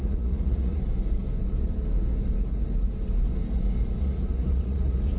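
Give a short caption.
Airliner cabin noise: a loud, steady low rumble of jet engines and airflow, with a faint steady hum over it.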